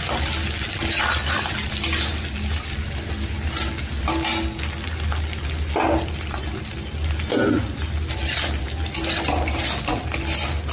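Steel spatula scraping and stirring through sizzling hot oil in a kadai (wok), the oil left over from frying turmeric-coated prawns. Strokes repeat throughout, with louder scrapes about four, five and a half and seven seconds in, over a steady low hum.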